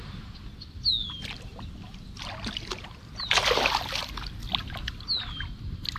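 Kayak paddle strokes in the water: splashes and drips, the biggest about two and a half to three and a half seconds in. A bird repeats a short, high, downward-slurred call a few times over a low, steady rumble.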